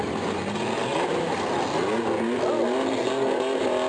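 Several demolition derby minivans and SUVs running and revving on a dirt track, engine pitch rising and falling, over a steady crowd din.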